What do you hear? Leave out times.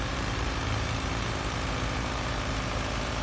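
An engine running steadily at idle, with a low, even hum.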